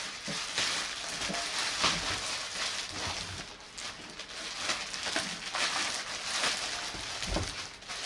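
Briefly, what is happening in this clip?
Plastic packaging bags crinkling and rustling as a boxed audio component is worked out of its wrapping.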